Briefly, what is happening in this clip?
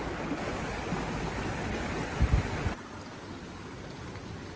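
Shallow rocky creek water running over and around stones, a steady rushing and rippling.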